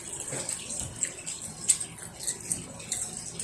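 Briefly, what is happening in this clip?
A young child chewing food with his mouth open.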